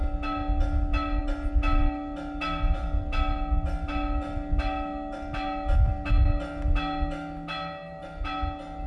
São Félix, BA, Brasil - Sinos
Sinos da Igreja na Praça José Ramos...Gravado com Tascam DR-40.
Paulo Vitor